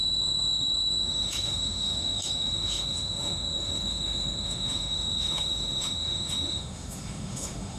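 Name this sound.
insect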